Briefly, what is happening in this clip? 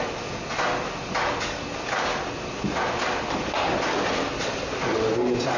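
Irregular clicks and knocks of hand work on a bare pickup-truck door, as a removed part is fitted and bolted back on.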